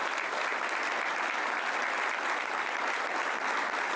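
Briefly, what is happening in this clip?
Audience applauding, a steady, even clapping from a roomful of people.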